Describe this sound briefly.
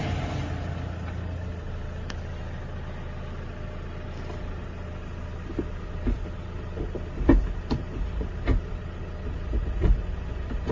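Porter II truck's diesel engine idling, heard from inside the cab.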